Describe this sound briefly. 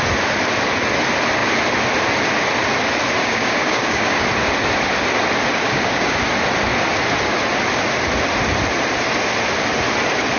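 Heavy rain pouring down in a steady, dense hiss onto paving and carport roofs.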